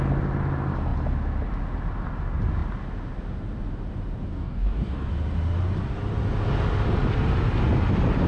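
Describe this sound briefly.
Wind rushing over the microphone with road and engine noise from a moving vehicle.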